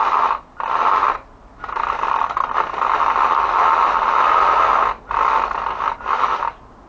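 WPL B-1 1/16-scale RC truck's electric motor and geartrain whirring with a rattle, in five throttle bursts, the longest lasting about three seconds, as it strains against a brick step without getting up it.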